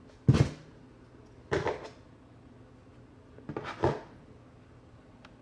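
Handling knocks and clatter as a laptop memory stick and a small screwdriver are put down on a hard desk: three sharp knocks a second or two apart, then a few faint ticks near the end.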